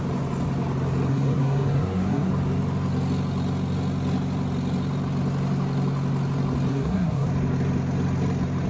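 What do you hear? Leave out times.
Tractor's diesel engine running steadily at an even speed.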